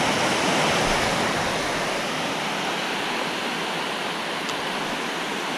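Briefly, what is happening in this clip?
Waves washing on a shallow beach.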